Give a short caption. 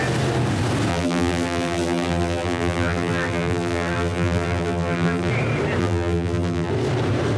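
A pack of IMCA Modified dirt-track race cars running at speed around the oval, their V8 engines making a steady, continuous drone that doesn't let up.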